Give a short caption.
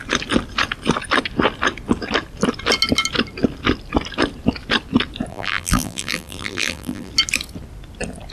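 Close-miked chewing of soft Korean fish cake (eomuk) in spicy broth.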